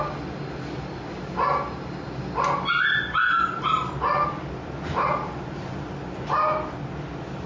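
Poodle puppy whining and yelping in short high-pitched cries, roughly one a second, a few of them longer and falling in pitch, as its retained puppy canine tooth is being extracted.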